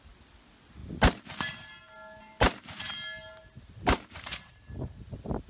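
Four shots from an M1 Garand rifle in .30-06, each followed a fraction of a second later by the clang of the bullet striking a steel gong target; after the first two hits the gong rings on in several clear tones. Wind rumbles on the microphone throughout.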